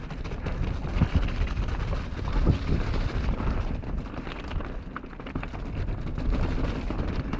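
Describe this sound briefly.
Mountain bike descending a wet, rocky trail at speed: a steady rush of tyres through mud and wind, with frequent knocks and rattles as the wheels hit stones.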